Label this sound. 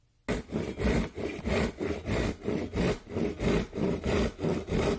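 hand saw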